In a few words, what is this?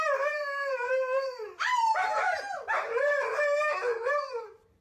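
dog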